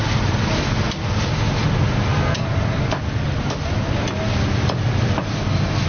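Steady low rumble of street traffic, with a cleaver chopping roast duck on a wooden chopping block: a run of about six sharp knocks through the middle.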